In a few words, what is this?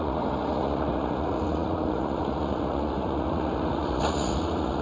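machinery engine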